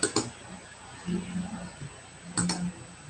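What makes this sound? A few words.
clicks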